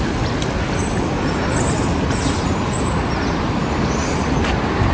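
Steady low rumble of city road traffic, with a few faint, short high chirps now and then.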